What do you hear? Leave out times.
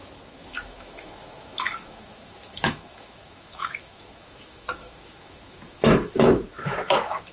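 Dishes and utensils clinking and knocking.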